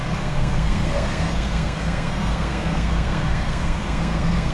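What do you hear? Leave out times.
Steady low hum and rumble of background noise, unchanging throughout.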